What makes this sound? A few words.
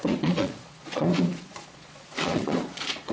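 door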